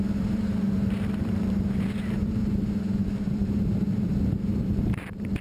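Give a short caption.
A tricopter's electric motors and propellers humming steadily in flight, picked up by its onboard camera, with wind rushing over the microphone.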